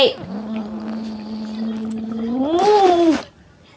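A toddler's voice while drinking through a bottle straw: a long steady hum, with a short loud cry at the start and a drawn-out whine that rises and falls about three seconds in.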